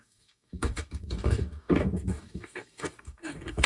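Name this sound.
power drill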